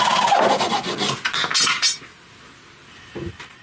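Hacksaw cutting through a polypropylene pipe fitting, a rough rasping that stops a little over one and a half seconds in; a few faint light clicks follow near the end.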